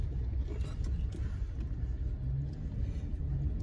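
Car driving along a rough dirt forest track, heard from inside the cabin: a steady low engine and road rumble.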